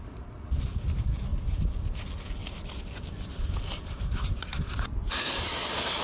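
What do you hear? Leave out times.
A bristle brush scrubs a plastic carburetor float bowl.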